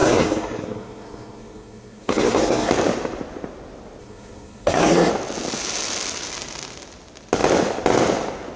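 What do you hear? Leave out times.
Aerial firework shells bursting.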